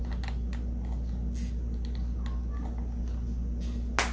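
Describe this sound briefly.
A few sharp clicks and taps from a hot glue gun being worked against a cardboard base.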